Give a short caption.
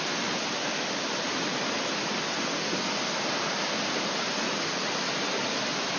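Wangi Falls' waterfall rushing in a steady, even roar of falling water.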